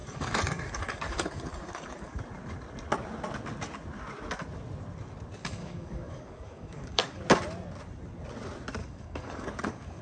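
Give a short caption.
Skateboards on concrete: wheels rolling, with scattered sharp clacks of boards popping and landing.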